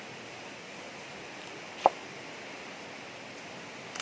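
Steady hiss of a small forest stream, with one sharp knock about halfway through and a brief rustle or splash near the end as hands work among the stones in the water.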